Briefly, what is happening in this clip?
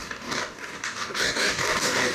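Wooden rolling pin knocking and rolling on a wooden pastry board as dough is rolled out.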